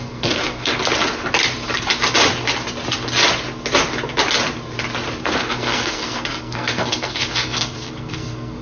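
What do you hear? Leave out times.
Plastic wrapping of a Foley catheter kit crinkling and rustling as the package is opened.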